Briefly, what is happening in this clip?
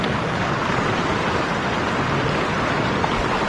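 Small mountain stream running fast, a steady rush of water.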